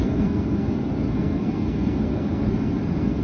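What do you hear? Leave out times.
Boeing 737-900 airliner landing, heard inside the cabin.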